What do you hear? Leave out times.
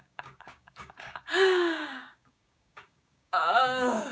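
A young woman's wordless vocal outbursts.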